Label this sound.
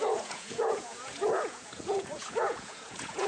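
dog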